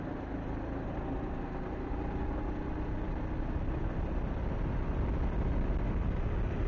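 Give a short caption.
Kart engine running hard on track, its pitch rising and falling with throttle through the corners.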